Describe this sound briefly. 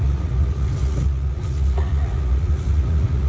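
A steady low rumble runs throughout, with scattered clicks and knocks as a plastic rooftop air-conditioner ceiling shroud is handled and pushed into place against the ceiling.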